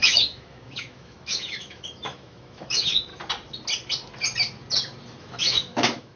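Plastic louver slats of an Isuzu Crosswind air-con vent clicking, squeaking and scraping as they are worked by hand into the vent housing, in short irregular snaps. Two short chirps come near the end.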